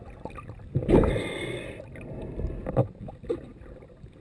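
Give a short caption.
Underwater sound as picked up by a submerged camera.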